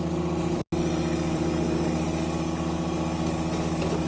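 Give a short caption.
John Deere 1025R sub-compact tractor's three-cylinder diesel running at a steady working speed, driving a PTO flail mower.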